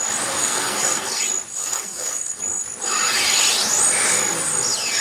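An insect chirps in a steady, high pulse a few times a second, over the scraping and rubbing of stacked polystyrene ceiling sheets being slid out of a van's cargo space, loudest in the second half.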